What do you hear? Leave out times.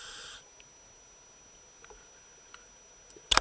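Scuba diver breathing through a regulator underwater.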